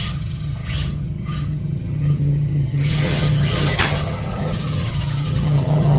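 Brushless-motored RC car on a 4S LiPo running at speed, with a few short surges of motor and tyre noise. It grows louder near the end as the car comes close.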